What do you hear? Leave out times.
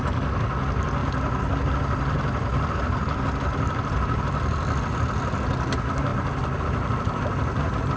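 Boat engine idling steadily, an even low drone that holds without change.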